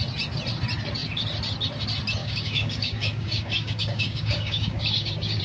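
Small birds chirping rapidly and continuously, over a steady low hum.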